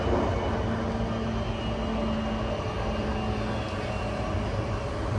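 Running noise inside a JR East E235-1000 series motor car on the move: a steady rumble of wheels on rail with a level hum from the Mitsubishi full-SiC VVVF inverter and traction motors, neither rising nor falling.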